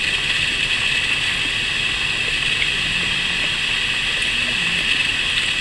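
Steady hiss of background noise at an even level, with no distinct event.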